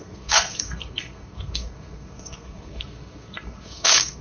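A person chewing sauce-coated buffalo chicken wings: wet chewing and small mouth clicks, with two short, louder wet smacks, one about half a second in and one near the end.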